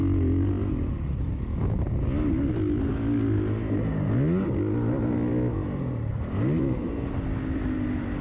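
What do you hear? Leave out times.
Dirt bike engine heard on board while being ridden around a motocross track. The revs rise and fall again and again with throttle and gear changes, with several quick climbs in pitch.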